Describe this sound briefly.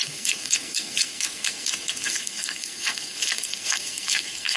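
Wood fire crackling.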